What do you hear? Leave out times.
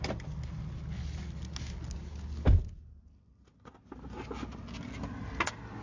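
Handling noise of a phone held and moved against clothing and hair: a low rumble and rustling.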